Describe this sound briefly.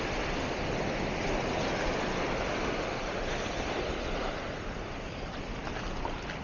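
Sea surf washing up the sand.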